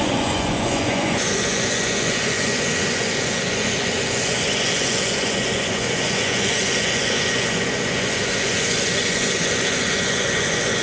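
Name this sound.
jet engine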